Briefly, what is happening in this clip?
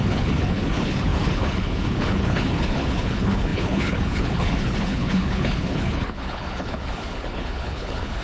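Passenger train running along the track: a loud, steady rumble and rattle of the coaches' wheels on the rails.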